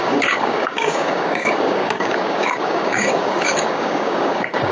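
A small hand pick strikes and scrapes into gravelly soil and stones, in short blows about every half second. The steady rush of a nearby stream runs underneath.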